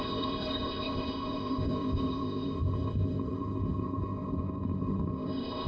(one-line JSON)
{"title": "boxberg, transnaturale, installation, klangplateau - boxberg o/l, installation klangtableau recording 02", "date": "2009-11-26 20:48:00", "description": "long recording of the sound lab work during the transnaturale 2009 - here: water ambience based on local field recordings", "latitude": "51.40", "longitude": "14.57", "altitude": "133", "timezone": "Europe/Berlin"}